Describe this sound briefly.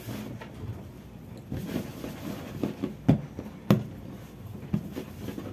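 Hands rounding portions of bread dough on a wooden worktable: soft, irregular rubbing and patting of dough against the wood.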